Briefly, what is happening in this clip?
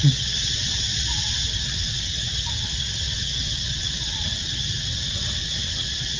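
Steady, high-pitched insect chorus.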